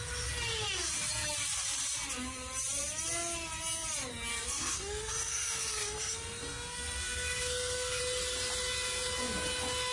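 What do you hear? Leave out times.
Small handheld electric cutting tool cutting off a lip of a C5 Corvette's front fender panel; its motor pitch drops again and again as the tool bites under load and climbs back as it frees.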